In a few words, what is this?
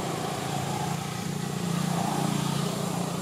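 vehicle engine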